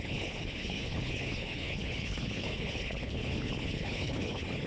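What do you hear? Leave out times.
Wind buffeting a phone's microphone: a steady, uneven rumbling noise with a constant hiss above it.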